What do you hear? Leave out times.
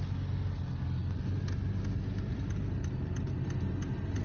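Car engine and road noise heard from inside the cabin of a moving car, a steady low drone.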